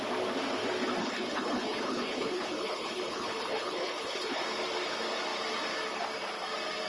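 Water pouring steadily into the water tray of a CNC plasma cutting table as it fills, a constant rushing noise.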